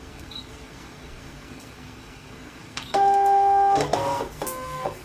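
Brother ScanNCut cutting machine's motors drawing the mat in to scan it. After about three seconds of quiet it gives a steady mechanical whine, which changes pitch several times in abrupt steps.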